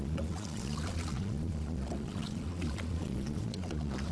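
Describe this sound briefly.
Wind buffeting the microphone and choppy lake water slapping against a boat hull, with many short sharp ticks and a steady low hum underneath.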